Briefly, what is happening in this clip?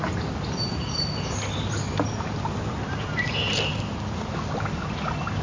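Canoe paddling: water trickling and pouring off the paddle with each stroke, with a few light knocks.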